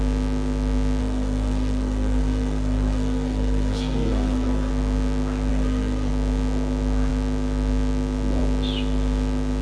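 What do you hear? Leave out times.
Steady electrical mains hum from the microphone and sound-system chain.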